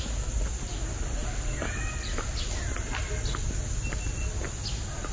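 Forest ambience: a steady high insect drone with scattered short bird chirps over it.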